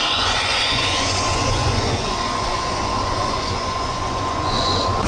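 Radio-controlled model semi truck driving, its drive running with a steady whine. A sudden loud bump near the end.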